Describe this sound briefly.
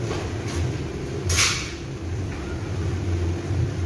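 A small socket wrench working the timing chain tensioner bolt on a Suzuki New Carry engine.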